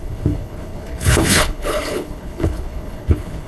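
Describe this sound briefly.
Kitchen utensils knocking and clinking against dishes and a board during food preparation.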